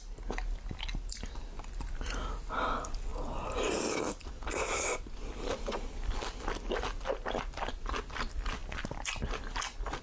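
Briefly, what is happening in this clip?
Close-up eating of noodles from spicy hot-pot broth: rapid wet chewing with many small mouth clicks throughout.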